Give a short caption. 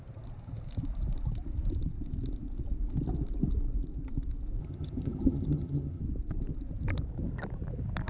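Muffled low rumbling and gurgling of sea water sloshing around a camera held just under the surface, with scattered crackles.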